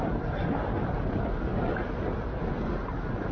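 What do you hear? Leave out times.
Steady wind rumble and road noise on a handlebar-mounted action camera on a moving bicycle, with a few sharp knocks.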